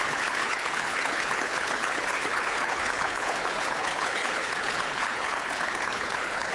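Audience applauding steadily, a sustained clapping from many hands.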